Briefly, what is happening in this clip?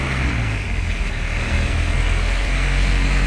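Vehicle engine running while driving along a road, over a heavy low rumble.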